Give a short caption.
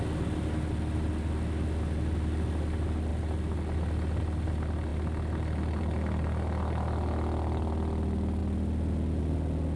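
Cessna 172 Skyhawk's piston engine and propeller heard inside the cabin, running steadily at low power.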